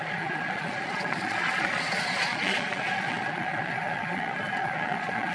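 Steady outdoor background noise with a faint continuous hum, broken by a single sharp click near the end.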